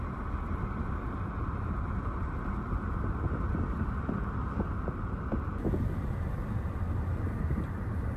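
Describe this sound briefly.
Car driving at speed: loud, steady road and engine rumble.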